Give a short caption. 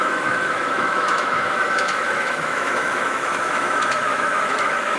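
Model trains running with a steady hum.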